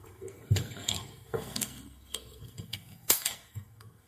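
Irregular sharp clicks and small knocks of a metal hand tool's tips handling a cracked, burnt-out metal oxide varistor on a hard bench. There are about half a dozen, and the loudest click comes about three seconds in.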